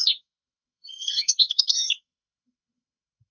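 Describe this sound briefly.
European goldfinch singing: a long, fast twittering phrase that ends in a buzzy, nasal note.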